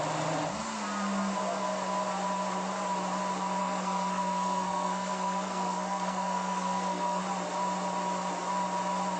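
Mondial countertop blender motor running at speed, churning thick homemade soap batter (oil, caustic soda, powdered detergent and fabric softener). It gives a short burst, cuts out for a moment, then starts again and spins up over about a second to a steady whirr.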